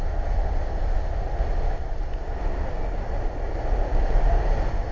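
Steady rumble of a moving Metrolink commuter train, heard from inside a passenger car.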